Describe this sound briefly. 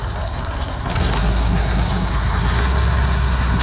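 Massey Ferguson 30B tractor-loader-backhoe engine running.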